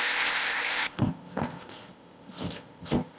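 Dry, granular seasoning pouring from a bag into a plastic blender cup: a steady hiss that stops suddenly about a second in. Then come a few light knocks.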